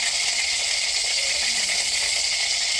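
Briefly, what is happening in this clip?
Steady hiss of cooking on a gas stove, with a wok of oil heating over the flame for frying tempeh.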